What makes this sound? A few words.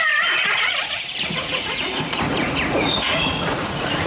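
door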